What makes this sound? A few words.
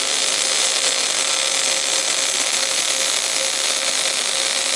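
welding arc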